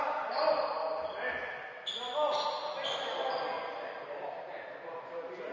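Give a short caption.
Basketball bouncing on a hardwood gym floor, with men's voices calling out across the court and echoing in the large hall.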